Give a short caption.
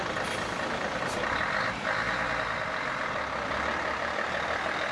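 Heavy trucks, a Mercedes-Benz Actros among them, driving past close by with their diesel engines running.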